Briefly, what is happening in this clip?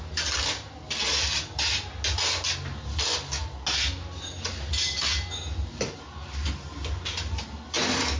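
Steel trowel scraping and spreading tile mortar across the back of a ceramic tile.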